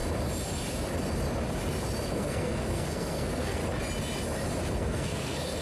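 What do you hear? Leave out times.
Freight cars rolling across a steel girder railroad bridge.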